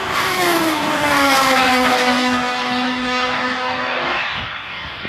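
Race cars passing at full throttle in a roll race: a loud engine note swells in, drops in pitch as they go by, then falls away down the track about four seconds in.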